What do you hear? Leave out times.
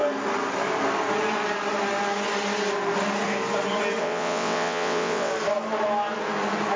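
Junior sedan race cars racing on a dirt speedway, several small engines revving and easing off in wavering pitch as the pack goes through a turn.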